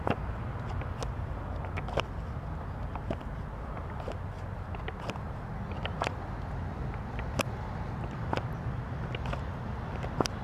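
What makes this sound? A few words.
book pages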